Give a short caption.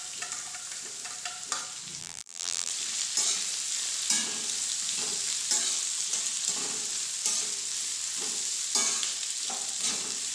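Sliced onions sizzling in hot mustard oil in a kadhai, with a metal spatula scraping and knocking against the pan as they are stirred.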